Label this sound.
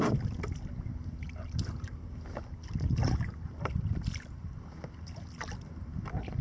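kayak water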